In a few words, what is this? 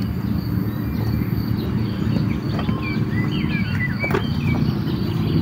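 birds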